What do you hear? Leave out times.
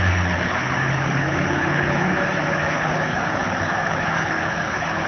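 A large engine running with a loud, steady rumble.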